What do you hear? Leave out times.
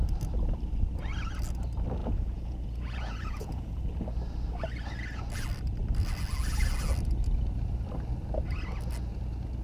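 Small boat's outboard motor idling low and steady.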